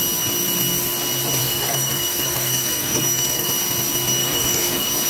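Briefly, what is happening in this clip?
Greenworks pressure washer running steadily, its motor and pump giving a constant whine and hum under the hiss of the water jet blasting grime off a pickup truck bed.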